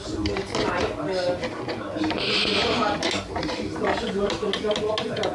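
Small plastic Lego pieces handled by fingers, giving a scattering of faint, sharp clicks, with quiet murmured speech underneath.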